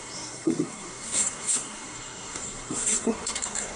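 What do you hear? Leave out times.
Scattered light metal clicks and rattles of a TVS 50 moped's clutch assembly and rubber drive belt being handled and fitted by hand.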